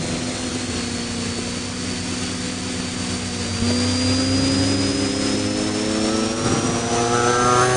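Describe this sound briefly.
Supercharged 1.6-litre four-cylinder of a 2006 Mini Cooper S JCW race car, heard from inside the cabin: running at low revs through a slow corner.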